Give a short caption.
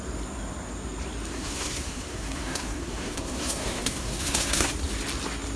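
Maize leaves rustling and brushing against the person and phone while walking through a cornfield, with footsteps.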